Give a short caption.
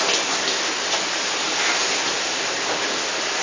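Shower running.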